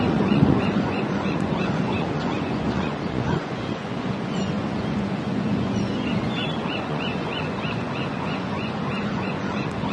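Beach ambience: a steady rush of wind and surf, with a bird giving runs of short, high chirps about four or five a second, once at the start and again in the second half.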